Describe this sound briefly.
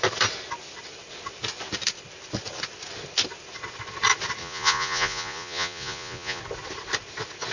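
Hands handling wires and small metal parts: scattered sharp clicks and taps, with short bouts of rustling and scraping, as ring terminals and wires are fitted to an aluminium panel.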